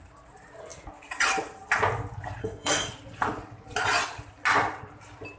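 A spatula stirring a thick, grainy aloe vera and fenugreek-seed sabji in a steel kadhai, scraping and clinking against the metal in rhythmic strokes of about two a second that begin a second or so in.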